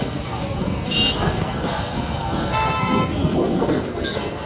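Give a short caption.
Road traffic and crowd voices, with vehicle horns tooting.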